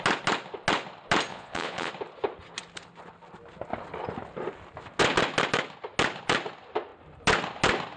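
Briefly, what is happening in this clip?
Handgun fire from a practical-pistol competitor shooting a stage.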